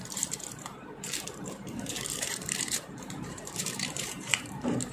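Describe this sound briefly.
Foil crinkling and rustling in quick irregular crackles as it is wrapped and pressed by hand around a pen's barrel.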